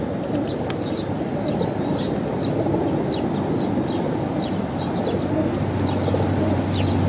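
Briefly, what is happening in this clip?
A flock of feral pigeons feeding: wings flapping and cooing over a steady low rumble of background noise, with many short, high chirps scattered throughout.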